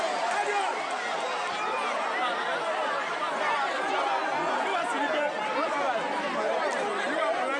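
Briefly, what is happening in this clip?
Large crowd of many voices talking and calling out at once, a dense, steady hubbub with no single voice standing out.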